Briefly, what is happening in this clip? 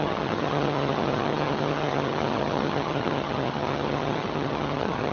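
Steady rushing wind and tyre noise from a 2002 BMW E46 330Ci at cruising speed, with wind buffeting the microphone; no distinct engine note stands out.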